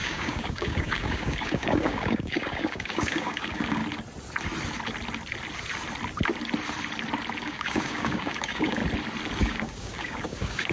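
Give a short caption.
Pond water splashing and sloshing, with scattered small clicks and knocks.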